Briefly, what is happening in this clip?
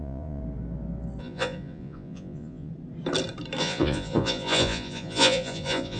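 Metal fork clinking and scraping on a ceramic plate while cutting into a slice of chocolate cake.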